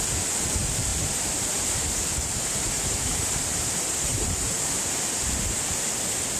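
Fast-flowing stream water rushing in a steady hiss, with wind buffeting the microphone in low gusts.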